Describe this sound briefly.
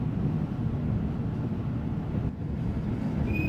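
485-series electric limited express train running at speed, heard inside the passenger car as a steady low rumble of wheels on rails.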